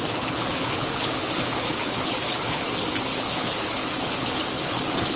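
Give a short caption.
Steady rain falling.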